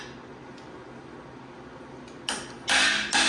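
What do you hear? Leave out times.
Hammer blows on a seized Triumph TR4 cast-iron cylinder head, struck to break the rust holding it on its studs.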